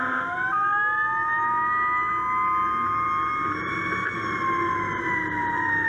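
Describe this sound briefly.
Fire truck siren wailing, heard from inside the cab while the truck drives.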